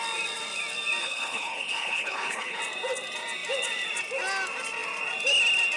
Zagreb, the art of noise in Gunduliceva - against the devastation of Varsavska street
small instruments producing a lot of noise in demonstrations against the devastation of the public pedestrian zone in Varsavska street, center of town